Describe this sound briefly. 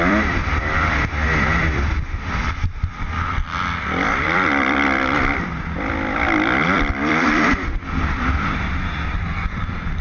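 Motocross bike engine being ridden hard around a dirt track, the revs climbing and falling over and over through gear changes and corners, with the throttle shut briefly several times. A steady rumble of wind on the microphone runs underneath.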